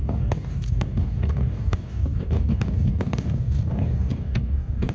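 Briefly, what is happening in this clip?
Aerial fireworks display: shells bursting in quick succession, a dense low rumble broken by many sharp bangs and crackling pops.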